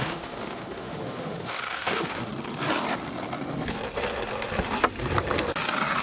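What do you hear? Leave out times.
Skateboard wheels rolling on rough asphalt, with sharp clacks and slaps from time to time as the board and the skater's feet land after jumps.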